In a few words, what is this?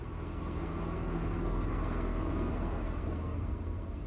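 vehicle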